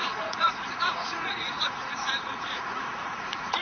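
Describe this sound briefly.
Voices and shouts of players across an outdoor football pitch.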